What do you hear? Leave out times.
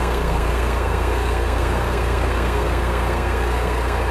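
Cummins Onan RV generator starting and running without load, its engine speed going up and down instead of holding steady. This surging is typical of a carburetor whose jets are blocked by varnish from fuel left to evaporate during months of storage.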